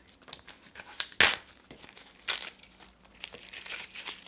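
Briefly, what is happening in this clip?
Fresh spring greens leaves being torn by hand, stripped off their stems.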